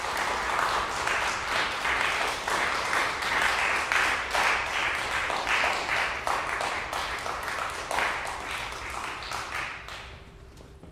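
Audience applauding: dense clapping that dies away about nine and a half seconds in.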